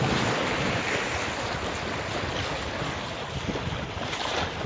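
Water rushing and splashing along the bow of a sailboat under sail, mixed with wind on the microphone: a steady hiss that eases a little toward the end.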